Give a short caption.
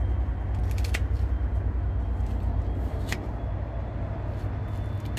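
Kitchen shears snipping through a striped bass as it is gutted.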